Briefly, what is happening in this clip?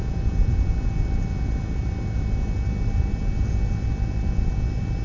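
Steady low rumbling background noise, with faint steady hum tones above it and no distinct events.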